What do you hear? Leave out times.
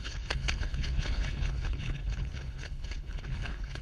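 Wind buffeting a skydiver's helmet-camera microphone under an open parachute canopy: a low rumble with a hiss over it and many irregular crackling clicks.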